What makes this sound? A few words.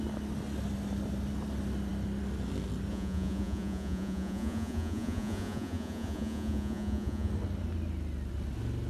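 ATV engine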